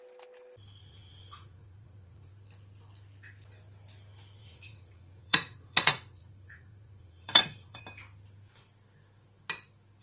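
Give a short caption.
Ceramic bowl being handled on a countertop.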